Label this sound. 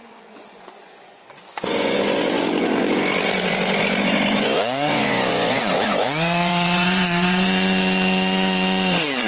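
chainsaw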